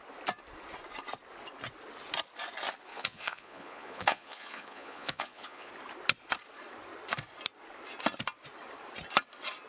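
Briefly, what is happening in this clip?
Hand digging with a hoe and shovel in stony clay soil: irregular sharp strikes of the metal blades into earth and against rocks, with scraping between them.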